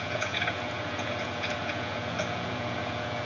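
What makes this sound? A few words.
room hum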